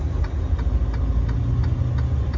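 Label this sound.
truck engine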